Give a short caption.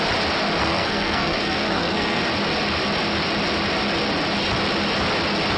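C41 pneumatic power hammer forging red-hot steel bar into balls: a very loud, steady machine noise with a low hum under it and no separate blows standing out.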